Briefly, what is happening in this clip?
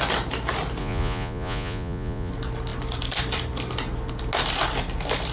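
Foil trading-card pack wrappers crinkling and cards being handled and flicked through, as soft scattered rustles and clicks. A faint steady hum runs underneath.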